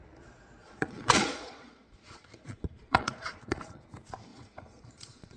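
Handling noise of the recording device being picked up and moved: scattered knocks and clicks, with a louder rubbing scrape about a second in.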